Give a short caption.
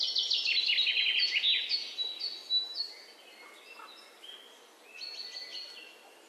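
Birdsong.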